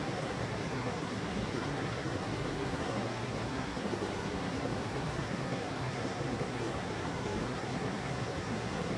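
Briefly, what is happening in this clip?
River rapids rushing over rocks.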